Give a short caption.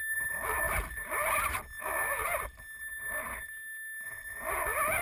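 RC rock crawler's motor and geared drivetrain whining in repeated bursts as throttle is applied, over a steady high whine.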